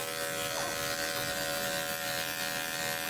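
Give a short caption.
Electric dog-grooming clippers running steadily with an even motor hum while shaving a curly-coated dog's thick coat down short.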